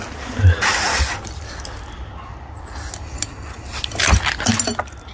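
A thump and a short rustling scrape about half a second in, then a few sharp knocks and clatters about four and four and a half seconds in, as of objects being handled.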